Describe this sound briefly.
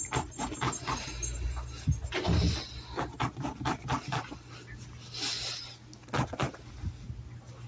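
A small dog rolling and squirming on a blanket.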